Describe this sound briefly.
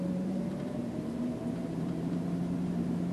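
Car engine and tyre noise while driving.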